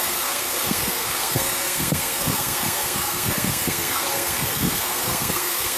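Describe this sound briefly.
Hands working a crochet hook and acrylic-looking yarn close to the microphone.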